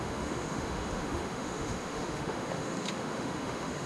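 Insects trilling: a high, pulsing chirp in repeated stretches of about a second with short gaps, over a steady outdoor hiss, with a couple of faint clicks.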